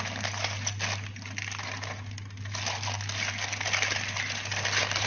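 Aluminium foil crinkling and crackling as hands fold it and tear it along an edge, over a steady low hum.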